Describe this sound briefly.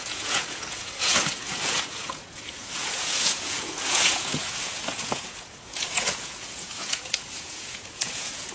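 Dead wood being handled and laid onto a pile in dry grass: rustling and crackling of dry stems and twigs, with irregular sharp snaps and knocks.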